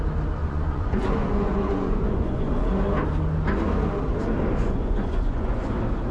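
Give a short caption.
Fishing boat's engine running steadily with a low hum, with a few short knocks.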